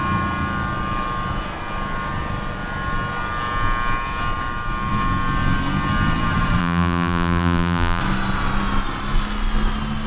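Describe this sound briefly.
Miniature model of a Thunderbolt siren sounding a steady multi-tone wail, heard from a distance.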